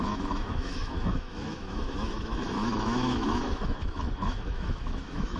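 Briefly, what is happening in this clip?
Dirt bike engines revving hard as the bikes race in a close pack, the pitch rising and falling over and over with throttle and gear changes.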